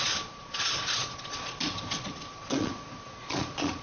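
Plastic gearball puzzle being twisted in the hands: irregular, short clicks and clatters of its geared pieces turning.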